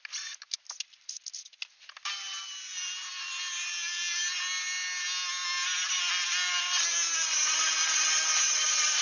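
Drill boring a 35 mm hinge-cup hole into an MDF cabinet door with a Forstner-type hinge bit, running steadily for about seven seconds and dropping in pitch about two-thirds of the way through before stopping. A few light clicks and taps of handling come before and after.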